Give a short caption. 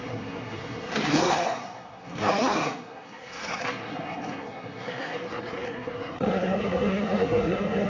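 Formula One cars in a pit lane. Three short loud bursts come first.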